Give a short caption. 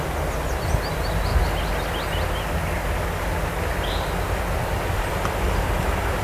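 Low, steady rumble of a PKP ET22 six-axle electric locomotive running light as it approaches slowly.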